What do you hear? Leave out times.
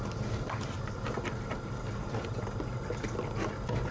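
Small clicks and rustles of plastic Molex power connectors, wires and IDE drives being handled while hooking up the drives.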